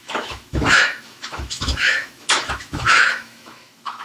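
Jump lunges: bare feet landing with low thuds on a rug-covered wooden floor, each landing followed by a sharp exhaled breath, three times about a second apart, then quieter near the end.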